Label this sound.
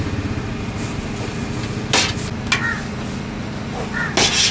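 knife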